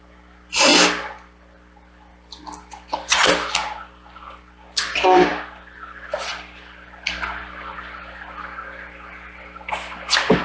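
Several short, breathy bursts from a person, the loudest about a second in, with two smaller ones a few seconds later and faint rustling after.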